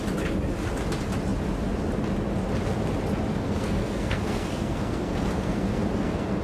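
Cyclone-force wind making a constant roar around a moored sailboat, heard from inside its canvas and vinyl cockpit enclosure, with a steady low hum running underneath.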